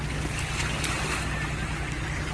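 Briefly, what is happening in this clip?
Wind and gentle sea wash against the breakwater's concrete tetrapods over a steady low hum, with a few faint clicks.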